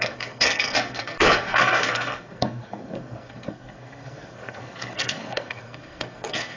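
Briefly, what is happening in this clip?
Scattered sharp clicks and knocks at irregular moments, with brief low voices now and then.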